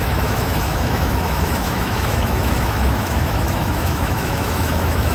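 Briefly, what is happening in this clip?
Steady splashing of a fountain's single water jet falling back into its pool.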